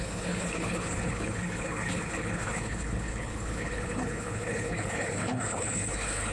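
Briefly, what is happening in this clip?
Yutani SK045 excavator's diesel engine running steadily while it loads logs onto a trailer, with a thin high whine over the hum. Occasional sharp knocks of logs being handled come through it.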